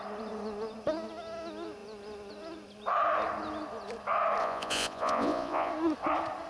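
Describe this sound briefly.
Mosquitoes and flies buzzing with a wavering whine, while a Siberian roe deer buck gives several short, harsh alarm barks.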